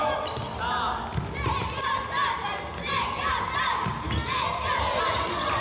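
Indoor youth futsal play echoing in a large sports hall: shoes squeaking on the court floor, ball thuds and kicks, and voices shouting throughout.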